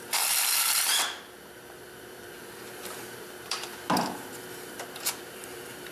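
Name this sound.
power tool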